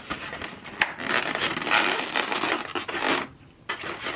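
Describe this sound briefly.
Styrofoam takeout clamshells with their foil lining being handled, closed and moved: a string of light clicks and scrapes.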